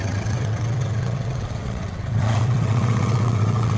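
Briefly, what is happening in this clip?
WWII tracked armoured vehicles, M4 Sherman tanks and a tank destroyer, passing on a road with their heavy engines running in a loud low drone. The sound changes abruptly several times.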